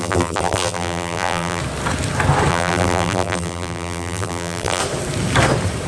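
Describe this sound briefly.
Kobelco excavator's diesel engine running steadily under load while the bucket scrapes and knocks against rock, giving repeated irregular grinding clunks.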